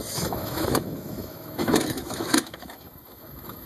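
Golf cart rolling along, with a rough rumble and several sharp knocks and rattles, the loudest about two and two and a half seconds in; the rumble drops away near the end.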